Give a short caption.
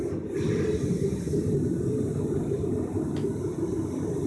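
Small homemade turbojet engine on a test bench, fed from a gas bottle, running.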